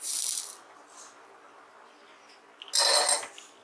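Soldering at a workbench: a brief hiss about half a second in, then a louder, short metallic clatter about three seconds in as a tool or the flux tin is knocked against the bench.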